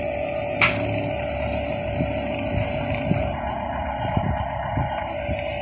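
Small electric gear motors of a toy RC bulldozer and RC car whining steadily. There is one sharp click about a second in, and irregular low knocking and scraping from the tracks and wheels on the dirt and sticks.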